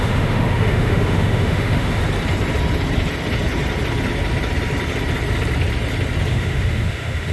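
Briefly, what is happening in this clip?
Semi-truck diesel engine idling: a steady low rumble.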